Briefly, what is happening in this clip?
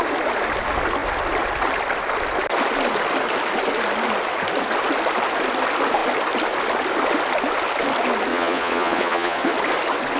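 Shallow river running over rocks: a steady rush of flowing water.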